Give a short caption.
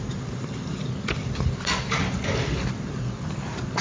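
A paperback picture book being opened and its glossy pages turned and handled.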